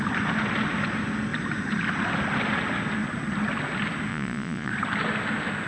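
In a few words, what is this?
splashing water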